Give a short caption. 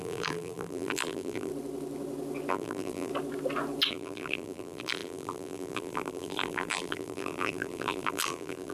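Mukbang eating sounds: many short, sharp clicks and smacks from chewing and from fingers picking apart tilapia cooked in coconut milk.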